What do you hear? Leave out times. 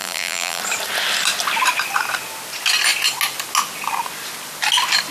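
Glass jars and metal twist-off lids clinking and clicking as the lids are set on jars packed in an aluminium pot.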